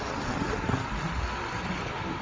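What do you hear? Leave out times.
Steady wind rush and road noise from riding along a street on a two-wheeler, with a low engine rumble underneath.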